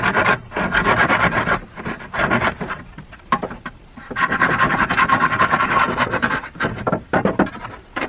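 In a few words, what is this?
wood rasping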